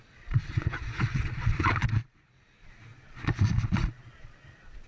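Two bursts of rumbling, clattering noise on a helmet-mounted action camera's microphone, the second as a gloved hand comes up in front of the camera.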